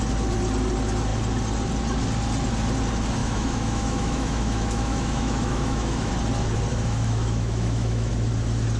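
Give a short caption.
Tractor engine running steadily while a stalk shredder works sunflower stalks: an even drone with a faint constant whine over it.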